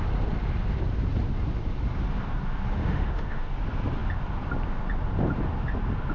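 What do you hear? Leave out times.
Cabin sound of a Chery Tiggo 7 Pro's 1.6 turbo petrol engine and road noise while driving.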